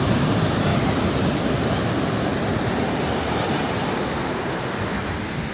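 Ocean surf breaking and washing up onto the sand: a steady, dense rush that eases slightly toward the end.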